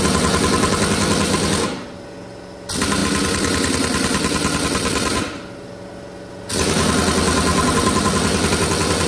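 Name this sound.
impact wrench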